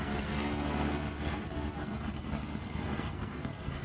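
Propeller engines of a floatplane water bomber running as it skims across the lake on its floats, the drone fading as the plane draws away.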